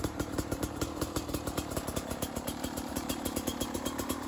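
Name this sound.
motorcycle engine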